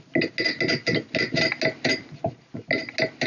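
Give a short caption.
A brass rod being twisted and worked out of its metal bushing on an antique centrifugal dental casting machine's arm.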